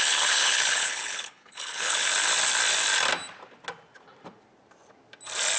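Pneumatic air ratchet running on the crankshaft pulley bolt, a hissing whir in three runs: two long ones close together, then a short one after a pause of about two seconds.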